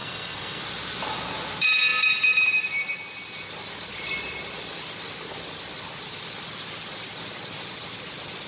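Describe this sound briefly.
Steady workshop background noise.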